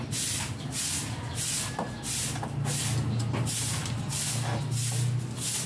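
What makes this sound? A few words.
arc welder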